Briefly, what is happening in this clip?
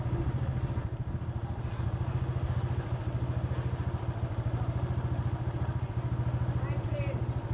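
A motorbike's engine runs steadily while riding along a street.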